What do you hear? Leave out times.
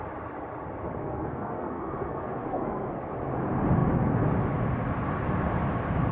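Low rumble of passing vehicles.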